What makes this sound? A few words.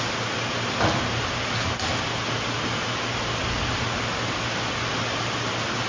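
steady noise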